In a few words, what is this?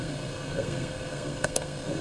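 keyboard and mouse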